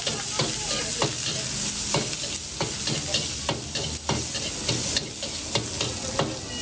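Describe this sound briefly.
Squid frying in hot oil in a wok over a gas flame: a steady sizzle.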